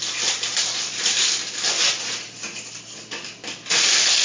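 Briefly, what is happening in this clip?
Ritz crackers being crushed and broken by hand, a run of dry crunches and crackles.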